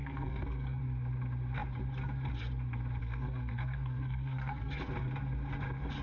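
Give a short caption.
Off-road race vehicle's engine running under load on a dirt course, its pitch rising and dipping a few times with throttle and shifts. Steady road and wind noise runs underneath, with scattered rattles and ticks.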